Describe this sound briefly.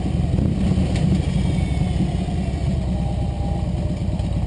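Motorcycle engine running on the move, its note rising and falling several times, over a steady rush of wind noise.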